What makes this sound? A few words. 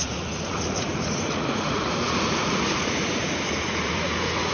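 waves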